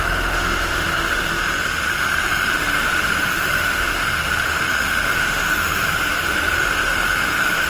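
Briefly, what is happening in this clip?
Helicycle single-seat kit helicopter's Solar T62 turbine engine and rotor running on the ground: a steady high turbine whine over rotor noise, its pitch sinking slowly.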